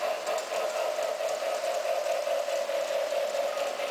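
Model electric trains running on the layout's track: a steady motor whine with a faint, regular clicking of wheels over the rail joints.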